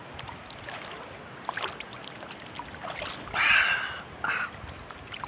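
Water splashing and lapping over a steady wash of water noise, with two louder splashes a little past halfway.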